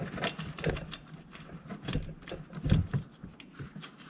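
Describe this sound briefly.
Irregular light clicks and metallic knocks of an oil-pan drain bolt and hand tools being handled as the bolt is threaded back into the ATV engine.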